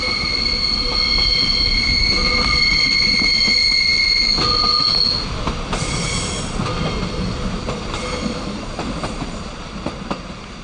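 Steel wheels of the train's carriages squealing on a curve: a steady high squeal of several tones for about six seconds over the low rumble of the rolling carriages, then a short second squeal about halfway. The rumble fades toward the end.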